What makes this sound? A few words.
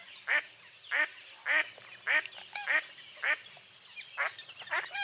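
duck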